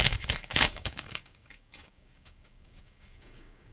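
Foil wrapper of a 2022 Panini Contenders Football trading-card pack tearing open and crinkling for about a second and a half, then only faint light rustles as the cards are handled.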